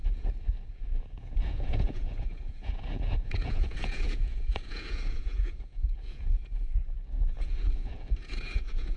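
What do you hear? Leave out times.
Skis scraping and hissing across snow in a series of turns, with wind buffeting the microphone as a steady low rumble underneath.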